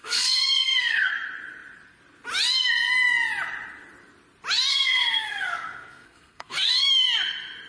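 A kitten meowing over and over: five long, high meows about two seconds apart, each rising and then falling in pitch.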